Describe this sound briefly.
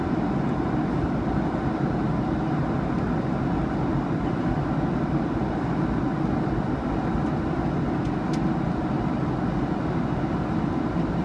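Steady cabin noise inside a Boeing 737-800 on approach: the drone of its CFM56-7B turbofan engines and the rush of air past the fuselage, heard from a window seat over the wing.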